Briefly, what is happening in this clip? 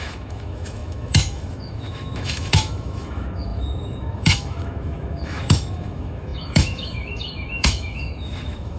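Hand tamper striking down a layer of paver base and sand.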